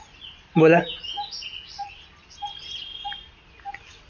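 Birds calling faintly: a short low note repeated steadily about every half second, with scattered higher chirps and a brief high trill about three seconds in.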